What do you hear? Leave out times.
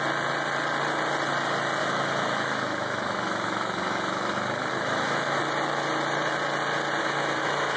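Briggs & Stratton 650 Series single-cylinder lawnmower engine running steadily on propane fed through a ball valve into its carburetor.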